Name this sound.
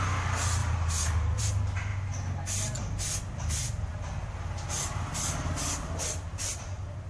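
spray can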